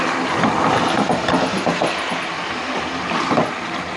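Metal spoon scraping and clinking against the sides of an aluminium pot while stirring thick chicken curry: a run of irregular scrapes and clicks.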